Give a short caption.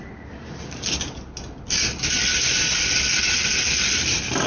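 A handful of cowrie shells shaken between cupped hands. First come a few short rattles.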